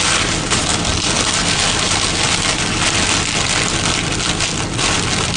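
Thin tissue paper crinkling steadily under the fingers while a sticker seal is peeled off it.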